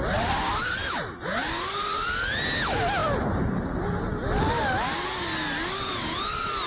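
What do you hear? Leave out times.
Ducted propellers and brushless motors of a GEPRC Cinelog 35 cinewhoop whining, heard through the onboard camera's microphone, the pitch swooping up and down as the throttle changes.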